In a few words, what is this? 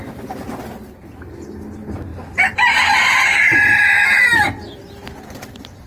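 rooster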